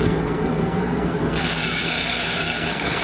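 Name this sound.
fishing reel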